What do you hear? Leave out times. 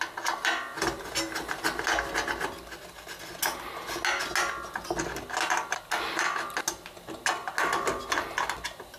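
Irregular metallic clicks, knocks and rattles of a sheet-metal 3D-printer bed mount being handled and shifted on its Z-carriage, with a short ring after many of the clicks.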